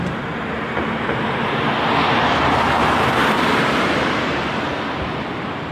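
A car driving past on the street, its tyre and road noise swelling to a peak about two and a half seconds in and fading away over the next couple of seconds.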